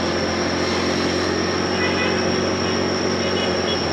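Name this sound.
motorbike traffic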